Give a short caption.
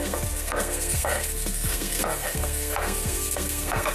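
Chef's knife cutting tomatoes on a wooden cutting board.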